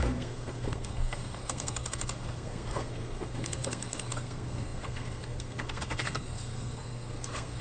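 Typing on a laptop keyboard: short bursts of rapid key clicks with pauses between them, over a low steady hum.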